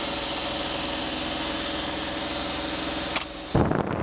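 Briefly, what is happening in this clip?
Mitsubishi Minicab U15T's engine idling with a steady hum, heard inside the cab.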